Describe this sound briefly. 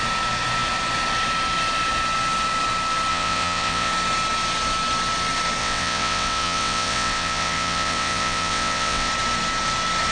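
Handheld hair dryer switched on.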